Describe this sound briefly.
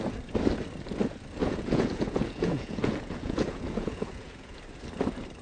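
Loaded bikepacking mountain bike rattling and clattering over rocks and roots on a rough downhill trail, with a continuous jumble of knocks and wind rush on the handlebar-mounted camera.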